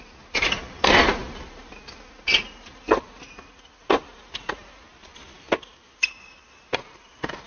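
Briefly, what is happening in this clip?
A tennis ball bounced on a hard court before a serve.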